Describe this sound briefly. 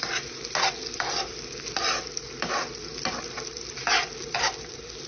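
Sliced sausage, peppers and garlic sizzling in oil in a nonstick pan while a metal spoon stirs them, clinking and scraping against the pan.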